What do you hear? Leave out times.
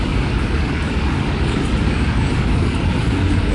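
Steady city street noise.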